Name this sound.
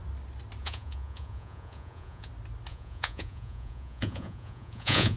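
cordless drill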